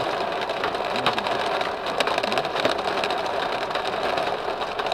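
Hail and heavy rain drumming on a car's windshield, heard from inside the cabin: a dense steady patter full of sharp ticks from hailstones striking the glass.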